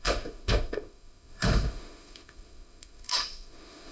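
Tamper seals being dug out of the screw holes in a Sensus R275 gas meter's index cover: a few sharp clicks and knocks of plastic against the meter, the loudest nearly one and a half seconds in and a last sharp click near the end.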